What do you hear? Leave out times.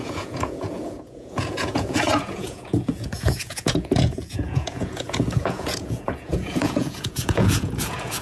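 Pokémon trading cards and their packaging being handled close to the microphone: irregular rustling and scraping, with sharp clicks and taps scattered through.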